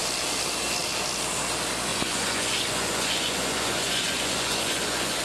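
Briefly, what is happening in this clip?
High-pressure water jet washing the glass suspension insulators of a high-voltage line: a loud steady hissing spray over a running engine, with a dense crackle mixed in. The washing clears off dust and bird droppings that had made the insulators noisy with corona.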